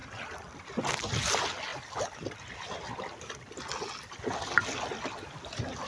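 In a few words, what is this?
boat hull splashing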